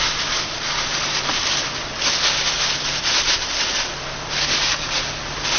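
Plastic bag rustling and crinkling in uneven bursts as it is handled and wrapped over a part in a car's engine bay.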